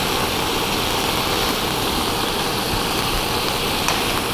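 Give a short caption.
Cubes of tofu sizzling in a skillet of hot oil and dark sauce, a steady hiss as they brown.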